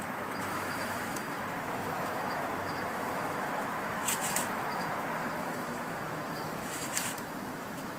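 A young possum feeding in a pile of dry leaves: two brief crackles, about three and a half and six and a half seconds in, over a faint steady hiss.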